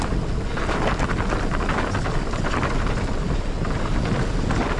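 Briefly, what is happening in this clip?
Commencal Meta TR mountain bike descending a rough dirt trail: steady tyre noise on dirt and stones, broken by many small irregular knocks and rattles from the bumps, with wind noise on the microphone.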